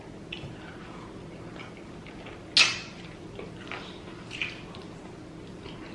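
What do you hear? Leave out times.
Close-up eating sounds: wet chewing and lip smacking, scattered small clicks.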